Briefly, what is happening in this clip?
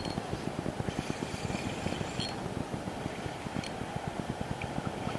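Spinning fishing reel being cranked steadily to retrieve line: a faint, fast, even ticking with a few light clicks.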